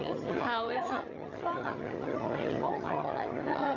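People's voices and chatter, with one voice rising and falling strongly about a second in.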